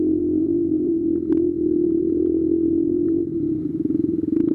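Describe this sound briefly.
Dirt motorcycle engine running steadily as the bike rides a rough dirt trail, with a few sharp clicks and knocks from the bike over the ground.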